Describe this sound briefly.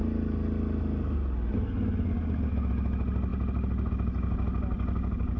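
Can-Am Outlander XMR 850 ATV's V-twin engine running under way.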